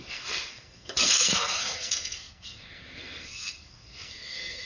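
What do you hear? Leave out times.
Handling noises under the hood.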